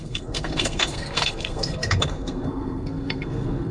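Keys jangling and dashboard switches clicking as the motorhome's ignition is worked, with a faint steady hum coming in about halfway through.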